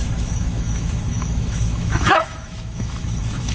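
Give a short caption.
A dog barking.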